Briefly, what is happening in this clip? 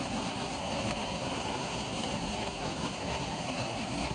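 Whitewater rapids rushing over boulders: a loud, steady wash of water.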